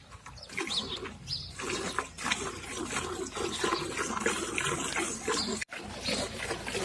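Hand milking into a steel bucket: streams of milk squirting into the pail in a quick, rough rhythm as the teats are squeezed in turn.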